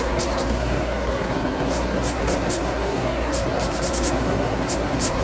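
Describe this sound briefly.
Felt-tip marker scratching faintly on paper as letters are colored in, in runs of quick back-and-forth strokes broken by short pauses.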